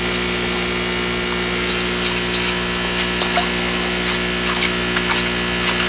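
Steady electric buzz of an air pump aerating the fish tanks, with a few light splashes and knocks and some short rising chirps.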